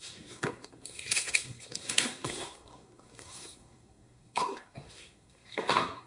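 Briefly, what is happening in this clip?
Hands handling plastic toy containers and slime over a glass dish: irregular clicks, scrapes and rustles as cases are opened and slime and glitter are added, with a few louder knocks.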